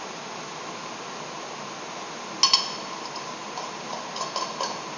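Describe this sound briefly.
Small metallic clicks and clinks as the parts of an antique cylinder phonograph are handled.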